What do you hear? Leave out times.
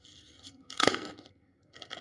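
Foil seal being peeled off a Kinder Joy plastic egg half, crinkling and tearing in short crackles.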